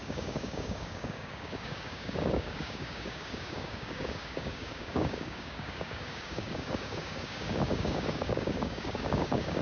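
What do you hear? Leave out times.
Wind buffeting the microphone in uneven gusts over the wash of sea water, recorded from a moving boat.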